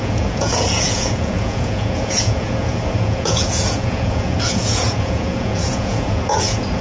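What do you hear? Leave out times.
Wooden spatula stirring and tossing chunks of unripe jackfruit with toasted grated coconut in a metal pot: irregular scraping strokes, with a few sharp knocks of the spatula against the pot.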